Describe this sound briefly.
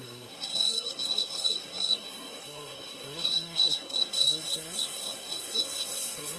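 Dental lab handpiece with a bur grinding down a stone model's teeth.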